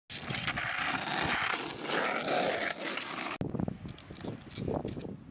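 Skateboard wheels rolling on rough asphalt, a loud steady rolling noise that cuts off abruptly about three and a half seconds in. Then quieter scuffs and a few light knocks of the board and shoes on the tarmac.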